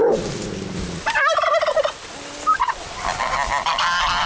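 Turkeys gobbling: a rapid, warbling gobble about one and a half seconds in, and a busier run of higher calls near the end.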